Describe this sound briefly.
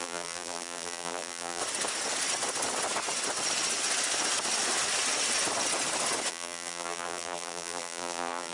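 Steady hissing rush of a CMV-22B Osprey tiltrotor's turboshaft engines running with the proprotors turning.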